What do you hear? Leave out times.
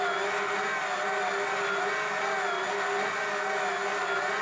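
Karaca Mastermaid Chef Pro 1750 W stand mixer's motor running steadily as its dough hook kneads mantı dough. The motor's whine holds one steady tone.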